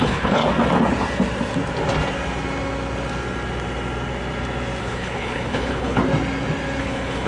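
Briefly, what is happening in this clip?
Kobelco excavator's diesel engine running steadily as it digs the hillside.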